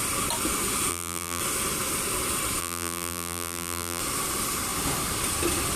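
Chopped onions and tomatoes sizzling steadily on a large flat griddle, with one sharp tap about half a second in.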